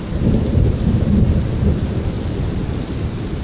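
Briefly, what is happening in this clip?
Steady rain with a roll of thunder.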